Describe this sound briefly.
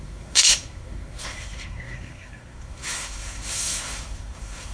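Shock-corded aluminium poles of a Helinox Lite Cot being assembled.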